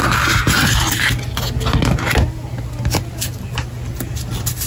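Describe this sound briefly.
A frosted plastic zip pouch rustles as a stack of card stickers is slid out of it.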